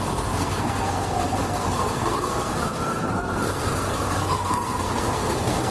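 An emergency-vehicle siren wailing slowly, its pitch falling and rising about once every five seconds. Under it is the steady low rumble of a large idling engine, most likely the school bus's.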